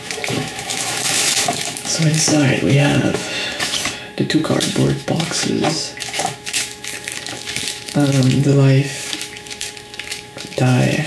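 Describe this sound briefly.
Close-up hand handling of thin cardboard deck boxes and shrink-wrapped packs: a steady run of soft scrapes, taps and crinkles.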